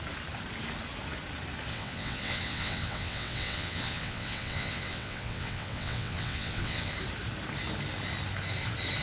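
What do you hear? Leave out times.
Outdoor ambience.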